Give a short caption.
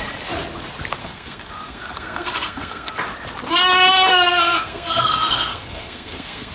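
Zwartbles lambs bleating at bottle-feeding time.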